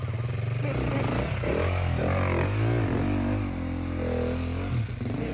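Enduro dirt bike engine revving up and down again and again over a steady low running note. The bike is stuck nose-down in deep mud with its rear wheel spinning.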